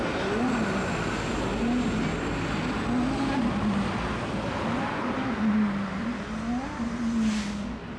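Ferrari F1-75 Formula 1 car's 1.6-litre turbocharged V6 running at low revs, its pitch rising and falling over and over. It grows quieter over the last couple of seconds as the car moves away.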